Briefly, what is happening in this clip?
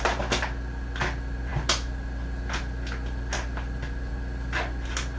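Scattered light clicks and taps at irregular intervals, about a dozen in all, over a steady low electrical hum.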